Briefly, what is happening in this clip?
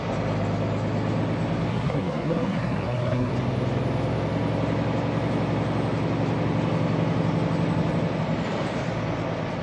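Scania P410 truck's diesel engine running steadily under way, heard from the cab.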